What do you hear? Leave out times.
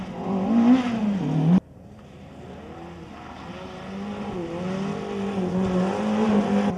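Rally car engines revving hard as the cars pass one after another, the revs rising and falling.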